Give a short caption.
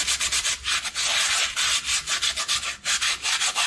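Rapid back-and-forth rubbing on wet steel car body sheet, in several long spells with short pauses. It is rust softened in a citric acid solution being scrubbed off the metal as a muddy sludge.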